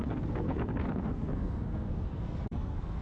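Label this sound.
car wind noise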